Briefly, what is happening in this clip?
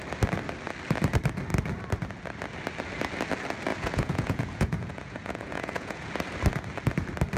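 Aerial fireworks display: shells bursting one after another in a dense, continuous barrage of bangs and crackles.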